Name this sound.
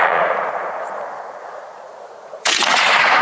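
rifle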